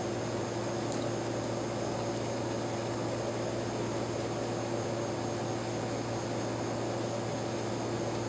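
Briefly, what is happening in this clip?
Steady background hum and hiss, with a low electrical-sounding drone and faint high tones.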